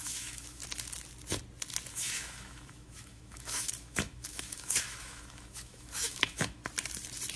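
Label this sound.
slime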